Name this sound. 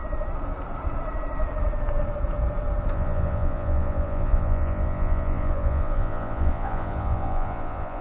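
electric motor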